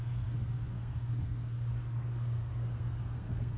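A steady low engine drone over a low rumble, holding level with no breaks.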